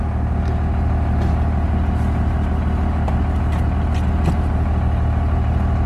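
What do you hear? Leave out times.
Vehicle engine idling steadily, with a few faint clicks scattered through.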